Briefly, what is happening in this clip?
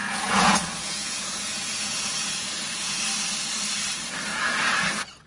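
Garden hose spray nozzle jetting water onto a cactus's roots and into a plastic bucket, rinsing soil and mealybugs off them.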